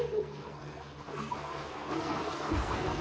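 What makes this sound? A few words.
swimming splashes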